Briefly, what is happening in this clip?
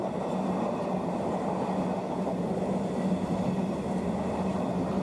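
Container flat wagons of a freight train rolling past: a steady rumble of steel wheels on the rails.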